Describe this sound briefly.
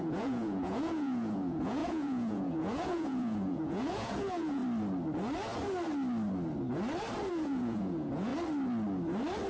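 Kawasaki Ninja H2R's supercharged inline-four revved hard over and over.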